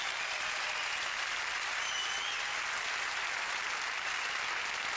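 Concert audience applauding steadily at the end of a live jazz number, with a brief high tone about two seconds in.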